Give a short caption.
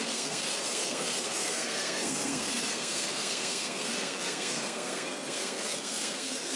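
A cloth duster rubbing chalk off a chalkboard in repeated back-and-forth wiping strokes, making a steady scratchy hiss.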